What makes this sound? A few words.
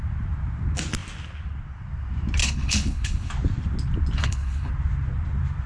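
rifle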